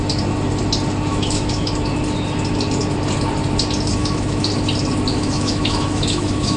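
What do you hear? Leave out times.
Water trickling and splashing into a concrete fish pond, with many small irregular drip-like splashes over a steady low hum.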